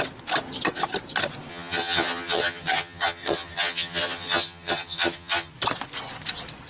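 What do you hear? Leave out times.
Shovel digging into stony, gravelly soil.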